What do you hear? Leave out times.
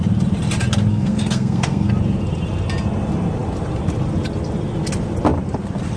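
Steel spatula scraping and clicking against a large flat iron griddle (tawa) while spreading a topping, a scatter of sharp metallic clicks over a steady low rumble.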